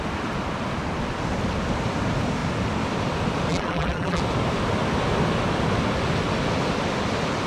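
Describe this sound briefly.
Ocean surf washing up the sand at the shoreline, a continuous rush of breaking water and foam.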